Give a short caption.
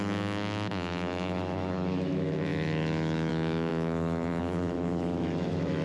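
Racing motorcycle engines at high revs, accelerating through a corner, passing one after another. The pitch climbs and drops sharply at each upshift, over and over.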